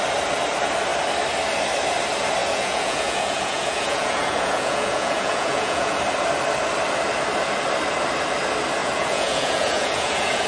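Electric heat gun blowing steadily, a constant rush of hot air.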